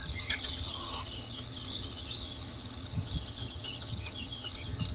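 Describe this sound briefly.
Crickets chirring steadily in a rapid, high, pulsing trill, with faint low rustling beneath.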